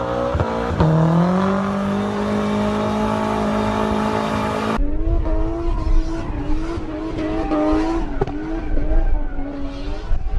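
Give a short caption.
Car engines revving hard during burnouts, with tyre squeal, in several clips cut together. The engine pitch swoops up and down and climbs.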